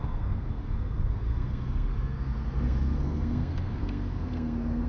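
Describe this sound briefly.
Wind rushing over the microphone and road rumble from a Kaabo Mantis electric scooter riding along a city street.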